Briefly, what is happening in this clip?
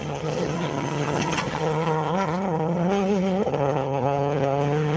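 Rally car engines, among them a Suzuki SX4 WRC, running hard past the microphone, the revs rising and falling through gear changes and lifts.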